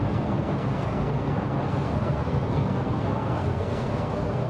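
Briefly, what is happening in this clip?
Steady low rumble of a motorboat engine, mixed with wind noise on the microphone.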